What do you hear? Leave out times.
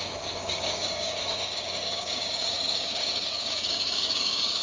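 A live-steam garden railway locomotive running, with a steady hiss of steam and a faint regular beat.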